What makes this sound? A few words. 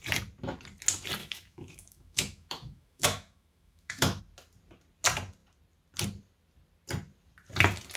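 slime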